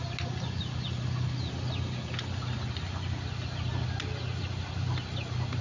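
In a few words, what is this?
metal detector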